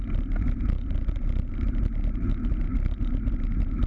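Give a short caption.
Steady wind buffeting and road rumble picked up by a camera riding on a moving road bike. It is a deep, unbroken roar that does not change for the whole stretch.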